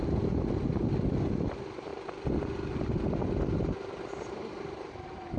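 Yamaha YBR 125 G single-cylinder motorcycle riding along a dirt road, its engine heard under heavy wind rush on the phone microphone. The rumble drops away twice for a second or so, leaving a faint steady engine tone.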